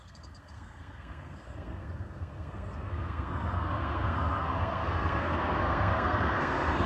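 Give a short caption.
Boeing 737 jet engines in reverse thrust just after touchdown.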